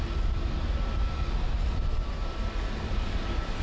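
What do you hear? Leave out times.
Steady airport ramp noise: a continuous whine of aircraft engines over a low, gusty wind rumble on the microphone.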